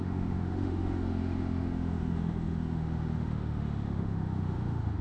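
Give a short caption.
Hawk 250 dual-sport motorcycle's single-cylinder four-stroke engine running under way through its aftermarket JFG bolt-on exhaust.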